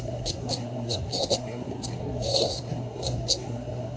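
Pen writing out a handwritten formula: about a dozen short, irregular scratching strokes, faint, over a steady low hum.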